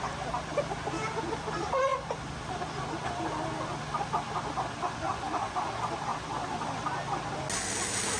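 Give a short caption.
A flock of chickens clucking, many short overlapping calls over a low steady hum.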